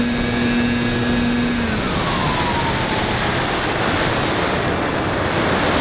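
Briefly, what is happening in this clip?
Model airplane's motor and propeller droning at a steady pitch, heard from on board.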